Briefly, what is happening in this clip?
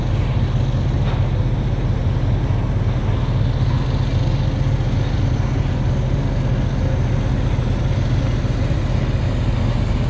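Steady low engine drone heard from inside a vehicle's cab.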